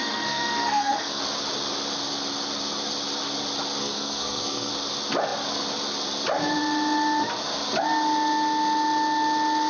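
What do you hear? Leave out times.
Electric hydraulic pump unit of a rail transfer cart running as it works the tilting lifting table: a steady whine over a hiss. The whine shifts in pitch and level several times.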